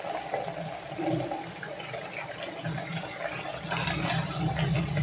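Bitter gourd gravy boiling in a pan, bubbling and popping, with a spoon stirring through it in the last couple of seconds, where the sound gets louder.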